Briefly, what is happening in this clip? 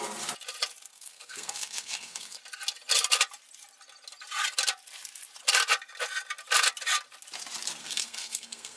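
Sheet-metal cantilever toolbox being handled: irregular metallic clattering, knocks and scrapes as its trays, lid and handle are moved.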